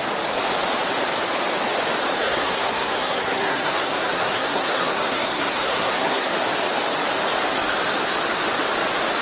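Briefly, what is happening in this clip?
Mountain stream rapids running over boulders.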